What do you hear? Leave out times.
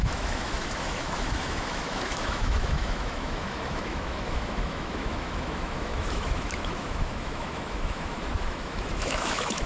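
Fast river water rushing steadily.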